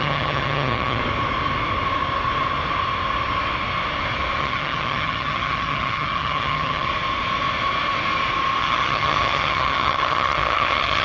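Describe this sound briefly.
Jet engines of B-52H Stratofortress bombers, eight TF33 turbofans each, running at high power: a loud, steady jet noise with a whine held at one pitch.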